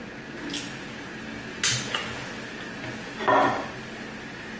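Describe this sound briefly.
Fingers scooping fufu and okra soup off a plate, knocking against it: four short, sharp clicks.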